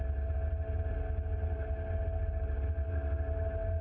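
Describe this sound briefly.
Twin diesel engines of a Mersey-class lifeboat running steadily, heard from the deck: a constant low rumble with a steady mid-pitched tone over it.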